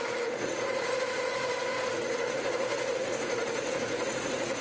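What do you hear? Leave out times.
Craftsman Commercial metal lathe running steadily under power, its motor and drive giving a constant whine over a steady mechanical hum.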